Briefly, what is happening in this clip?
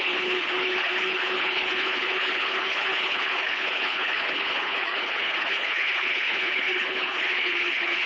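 Bicycle freewheel hub ratcheting as the bike coasts, a steady continuous buzz of fast clicks, with a faint steady hum underneath.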